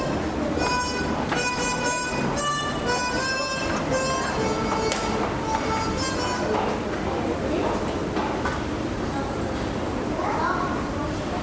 Levent metro station, a week of transit, monday morning
What makes the city the city?
Diversity, yes, but as well, repetition. The same ways everyday, the same metro station, every day, once in the mornings, once in the afternoon. Transit through other peoples lives, a brief piercing through the diversity of faces, forms and sounds, bundled in the very same place. In the end, repetition weighs more than diversity.
Büyükdere Cd, Istanbul Province/Istanbul, Turkey, 27 September 2010, ~10:00